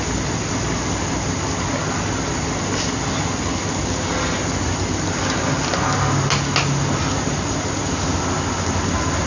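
Chicken curry broth with oyster mushrooms simmering in a steel pot on a stove, giving a steady hiss. Two sharp clicks come close together about six and a half seconds in.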